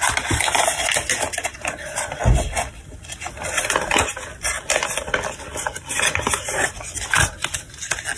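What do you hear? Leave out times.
A sheet of paper being worked by hand while folding an origami model: irregular crisp rustling and crackling as the paper is half unfolded, its creases reversed and the folds pressed flat.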